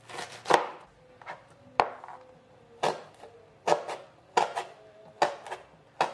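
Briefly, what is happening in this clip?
Kitchen knife chopping spring onions on a plastic cutting board.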